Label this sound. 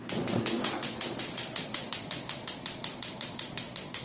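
stove igniter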